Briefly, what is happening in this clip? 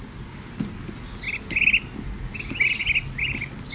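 Muscovy ducklings peeping in many short, rapid calls.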